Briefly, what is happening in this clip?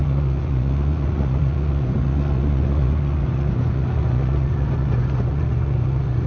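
Dirt bike engine running at low, steady revs as it rolls down a trail.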